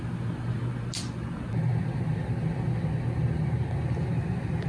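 Steady low hum of room background noise, with one short faint click about a second in.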